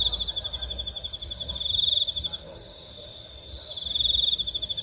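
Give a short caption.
Night insects calling together.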